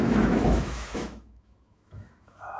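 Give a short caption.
Cardboard box and packaging scraping and thumping as a 7 kg monitor is lifted out, with rustling of its white foam wrap.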